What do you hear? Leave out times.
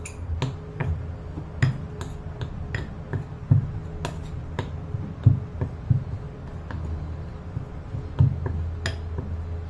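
Metal spoon and fork clinking and scraping against a glass mixing bowl as butter is worked into a dry ingredient.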